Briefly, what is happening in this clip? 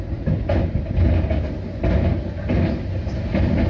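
Heavy diesel earthmoving machinery at work.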